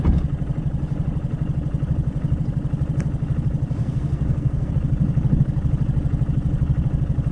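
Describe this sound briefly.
A boat engine running steadily at low speed, a low, even hum.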